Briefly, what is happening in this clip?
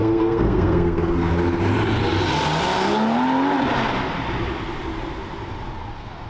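Supercar engines accelerating hard along a city street, their pitch climbing sharply through the revs several times.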